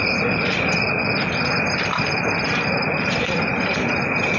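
Crickets and other night insects chirping: a steady high trill with a pulsing chirp above it. Two short sharp clicks stand out, about two seconds and three and a half seconds in.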